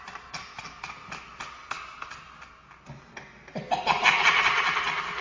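Tap water running into a metal bowl in a steel sink while a small parrot bathes under it, splashing and fluttering its wings in quick irregular bursts. A little after three and a half seconds in, the flapping and splashing get louder for about a second.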